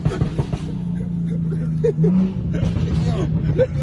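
Turbocharged high-horsepower car's engine heard from inside the cabin, pulling hard with a dense low rumble, then settling into a steady drone that rises briefly in pitch about two seconds in.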